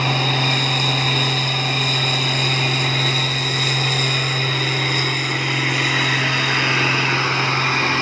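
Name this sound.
truck engine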